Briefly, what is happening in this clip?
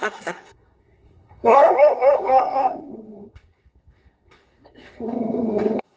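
Dog barking at a Halloween figure.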